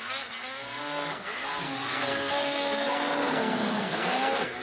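Ski-Doo snowmobile engine revving on the run-in to a jump. The pitch rises and falls a few times, then holds high and steady for about two seconds under full throttle, and drops sharply near the end as the throttle comes off at the takeoff.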